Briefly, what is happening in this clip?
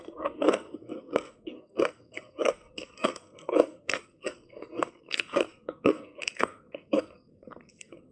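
Matcha-powdered ice being bitten and chewed: a dense run of sharp, irregular crunches, with a couple of short lulls.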